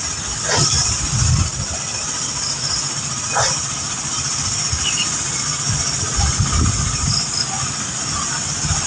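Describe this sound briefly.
Broom sweeping dry leaves and grit across packed dirt.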